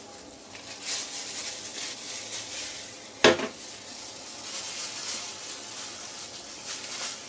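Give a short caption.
Kitchen preparation sounds: dark sauce poured from a bottle into a stainless steel bowl, liquid splashing, and plastic-gloved hands handling raw chicken wings.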